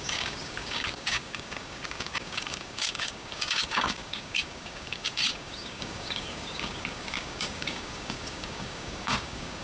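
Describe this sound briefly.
Hand assembly of an RC car gearbox: a screwdriver turning small screws out of and into the metal gearbox plates and plastic chassis, with scattered light clicks and clatters of screws and parts being handled, in small bursts now and then.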